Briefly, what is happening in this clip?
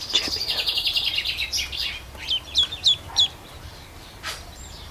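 Duckling peeping.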